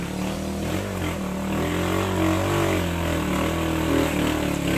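Motorcycle engine running, its pitch rising and falling as it changes speed.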